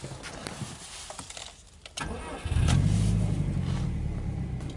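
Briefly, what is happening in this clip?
Subaru Impreza WRX STi's turbocharged boxer four-cylinder starting: the starter cranks briefly.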